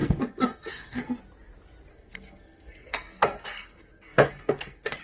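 Metal ladle and spoons clinking against ceramic bowls and an earthenware pot as broth is served, with a few separate sharp clinks in the second half.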